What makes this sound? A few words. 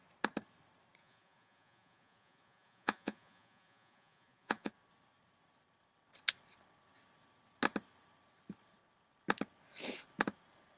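computer mouse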